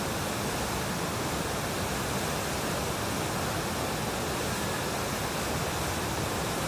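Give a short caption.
Muddy floodwater of a swollen river rushing over rocks and rapids: a loud, steady rush of whitewater with no break.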